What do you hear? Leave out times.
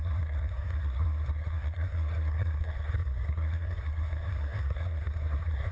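Wind buffeting the microphone of a handlebar-mounted camera on a road bike descending at high speed: a steady, loud, deep rumble of rushing air that never lets up.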